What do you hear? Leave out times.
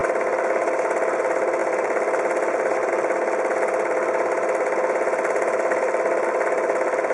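A small motor running steadily, a constant whir with a hiss that does not change.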